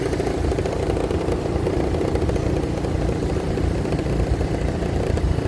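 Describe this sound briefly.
Motorcycle engine running steadily while the bike is ridden, with wind rumbling on the microphone.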